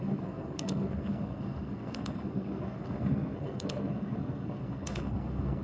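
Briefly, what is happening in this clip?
Computer mouse clicking.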